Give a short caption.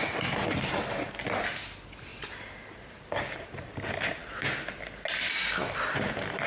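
Parcel packaging being handled and torn open.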